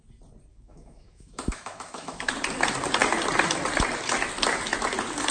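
Audience applauding, starting about one and a half seconds in and quickly swelling into steady clapping.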